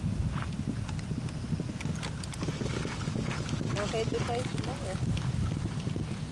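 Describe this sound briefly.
Hoofbeats of a horse cantering on grass turf.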